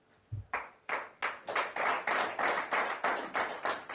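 Audience clapping in a steady, even rhythm of about four claps a second, starting about half a second in.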